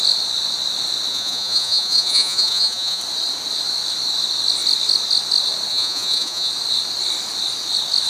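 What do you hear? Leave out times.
Background insects chirping in a steady high chorus.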